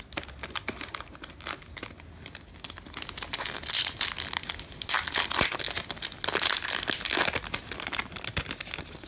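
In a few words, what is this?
card pack wrapper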